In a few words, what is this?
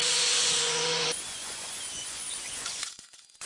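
angle grinder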